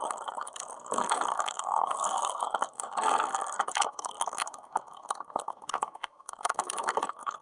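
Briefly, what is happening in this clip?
Hands handling and fitting the plastic and metal parts of a dismantled cordless circular saw: irregular clicks, small knocks and scrapes of parts being set down and pushed together, with rustling in between.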